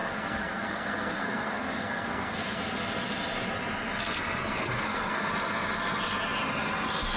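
The electric fuel lift pump of a Ford Super Duty 6.7 L Power Stroke diesel runs with the ignition on and the engine not started, a steady hum that grows a little louder about halfway through. It is priming the system, pushing diesel into freshly replaced, empty fuel filters.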